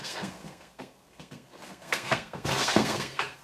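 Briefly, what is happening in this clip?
A cat leaping, landing and scrambling on a wooden tabletop, its paws thumping and its claws scrabbling on the wood in several bursts of knocks and scratches.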